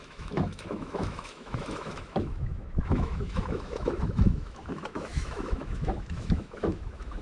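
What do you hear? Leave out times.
Wind buffeting the microphone in irregular low gusts, with small waves slapping against a bass boat's hull.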